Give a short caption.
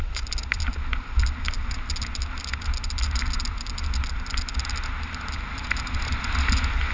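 Peter Lynn Comp XR kite buggy rolling over grass, its wheels and frame rattling and knocking, with a heavy rumble of wind on the camera's microphone.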